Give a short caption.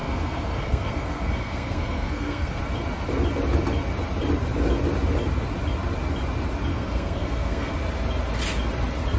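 Electric commuter train running along the line, heard from inside its front cab: a steady low rumble of wheels on rail.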